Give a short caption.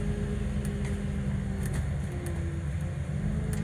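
Engine of an Alexander Dennis Enviro400 MMC double-decker bus, heard from on board while the bus is under way. Its pitch climbs and drops back several times as it changes gear. Occasional clicks and rattles come from the bus interior.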